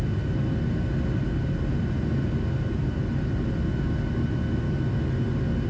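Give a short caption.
Inside the cabin of a Boeing 737-700 climbing after takeoff: its CFM56-7B turbofan engines and the rushing airflow make a loud, steady rumble, with a faint steady whine over it.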